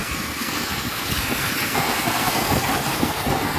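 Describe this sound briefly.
Storm surf breaking on a pebble beach, the rush of the waves swelling and easing in repeated surges, with wind buffeting the microphone.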